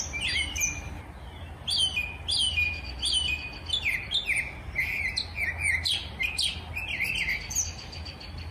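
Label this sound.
songbird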